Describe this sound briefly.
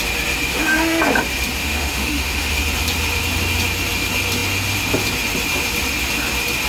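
Large sawmill band saw running without a cut: a steady whir with a constant high whine over a low motor hum.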